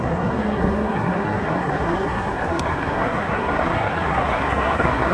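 Robalo boat's single outboard motor running at low speed, a steady low rumble that slowly grows louder as the boat comes in.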